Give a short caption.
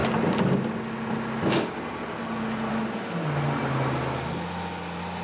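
A CCC integrated rear-loader garbage truck. Its engine and hydraulics run with a steady hum while the cart tipper dumps a cart, with several sharp clanks of the cart against the hopper. Later the engine changes pitch and grows louder as the truck moves off.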